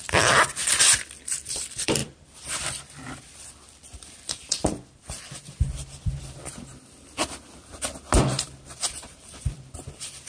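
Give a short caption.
Hands handling and rubbing a neoprene belly-band holster: irregular rustling and scratching of the fabric.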